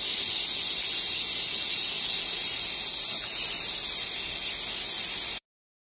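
Steady hiss, a little louder from about two and a half seconds in, cut off abruptly to dead silence near the end.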